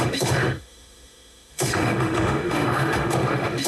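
Cricut Explore Air 2 cutting machine running mid-cut on cardstock, its motors humming with repeated clicks. It stops for about a second near the start, then starts up again.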